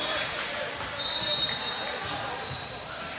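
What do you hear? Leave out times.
Gym noise during volleyball play: players' and spectators' voices echoing in a large hall, ball hits and knocks, and about a dozen short, high chirps scattered through it.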